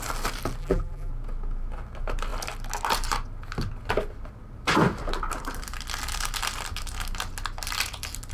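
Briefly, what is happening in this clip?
Foil trading-card pack wrapper crinkling and tearing as it is opened, amid handling of the cardboard box: a string of short rustles and clicks.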